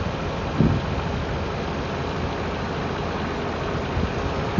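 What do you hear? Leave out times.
DAF XF106 tractor unit's 12.9-litre PACCAR MX-13 straight-six diesel idling steadily.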